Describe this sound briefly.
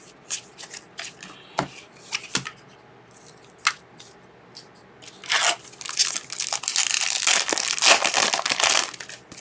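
A trading-card pack being torn open, its wrapper crinkling, as the cards are slid and flicked through by hand.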